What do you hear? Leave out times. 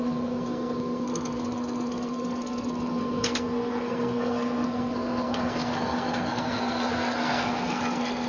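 A steady machine hum, constant in pitch, with a couple of sharp metal clicks early on and fine ticking later. Meanwhile a front wheel hub is being pressed out of its steering knuckle on a hand-pumped hydraulic shop press.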